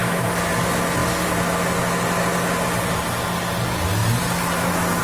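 Tormach PCNC milling machine's spindle running steadily, a constant hum under an even hiss, as an end mill traces the wall of an aluminium fixture pocket. It is taking an extremely light cut and barely removing any material.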